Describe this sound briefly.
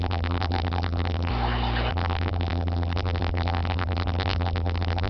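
Steady low electrical hum and hiss from the recording microphone, with a few faint scattered mouse clicks as pen-tool points are placed.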